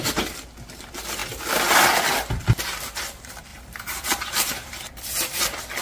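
A kitchen knife slicing crisp napa cabbage leaves lengthwise into strips: a series of irregular crunchy, tearing cuts, the loudest about one and a half seconds in, with a short knock about two and a half seconds in.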